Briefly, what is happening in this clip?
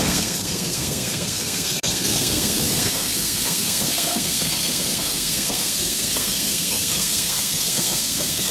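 Steam train running, heard from a carriage at an open window: a steady rumble and hiss of the train with the wheels on the rails.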